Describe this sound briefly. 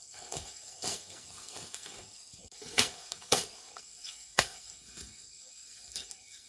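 Weeds and dry leaf litter being chopped and pulled with a hand tool and by hand: irregular sharp strikes and rustles.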